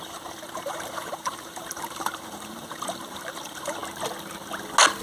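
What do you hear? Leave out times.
Water trickling and splashing past an inflatable boat under way, over the faint steady hum of a Minn Kota 40 lb electric trolling motor running.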